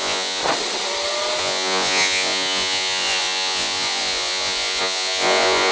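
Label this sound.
buzzing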